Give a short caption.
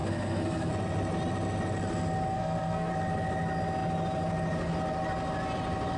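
Helicopter in flight heard from inside the cabin: a loud, steady drone of turbine and rotor noise with steady whining tones over it.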